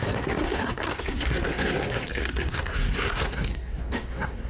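Plastic shipping mailer crinkling and tearing as it is ripped open by hand, a dense crackle that eases off after about three and a half seconds into a few soft rustles and clicks as the box inside is pulled out.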